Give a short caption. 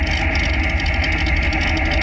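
Modified pulling tractor's engine running at a steady speed through its open straight stack, loud, with a deep rumble.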